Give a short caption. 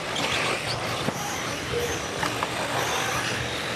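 Electric RC buggies racing on a dirt track, their motors whining briefly high as they pass, over a steady noise of running cars.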